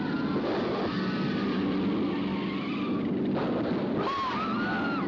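Race car engines running under a steady dense din on an early sound-film track, with a high wavering squeal a little over three and a half seconds in.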